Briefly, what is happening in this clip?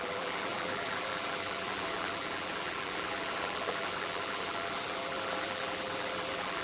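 Belt sander running with a wooden axe handle pressed against its belt: a steady hiss of abrasive grinding the wood over the motor's hum.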